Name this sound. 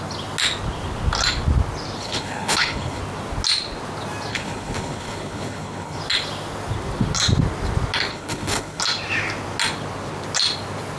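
kendama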